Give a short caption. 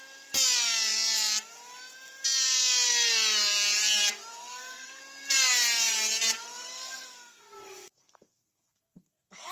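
Electric hand planer shaving a timber beam in repeated passes.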